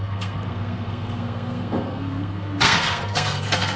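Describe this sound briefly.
Glass baking dish slid onto a metal oven rack.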